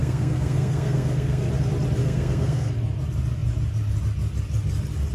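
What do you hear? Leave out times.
An engine running steadily with a strong low hum.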